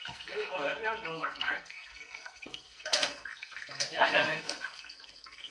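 Climbing perch dropping into a pan of hot oil and deep-frying, the oil sizzling with two loud spattering surges about two and a half and three and a half seconds in.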